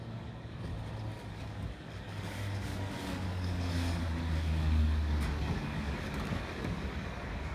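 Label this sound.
tram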